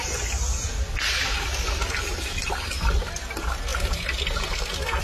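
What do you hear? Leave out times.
Thin stream of water trickling from a stone spout into a small basin below.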